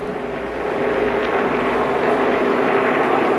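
A pack of NASCAR Sprint Cup stock cars running at speed, their V8 engines blending into one steady drone that swells slightly about half a second in.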